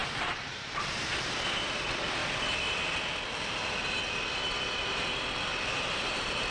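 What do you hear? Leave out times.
Stereotype plate-casting machine running as it casts curved lead printing plates.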